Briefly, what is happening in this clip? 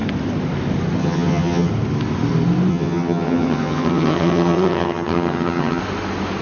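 Mansory Stallone (Ferrari 599) V12 running at low revs as it pulls away.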